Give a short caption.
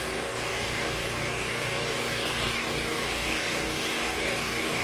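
Turbosawmill M12 Warrior 12-inch swingblade sawmill running steadily, its engine under load as the circular blade saws along the log while the carriage travels down the rails.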